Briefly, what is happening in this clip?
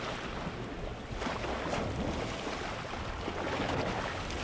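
Gentle sea waves lapping over a rocky shore.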